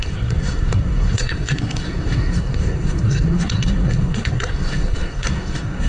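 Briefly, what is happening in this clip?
Light metallic clicks and scraping as the screw of a ball joint removal tool is turned by hand to open its jaws wider, over a low steady hum.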